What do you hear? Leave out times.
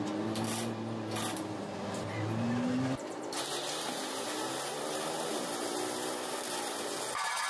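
Hand-sanding body filler on a motorcycle fuel tank with sandpaper.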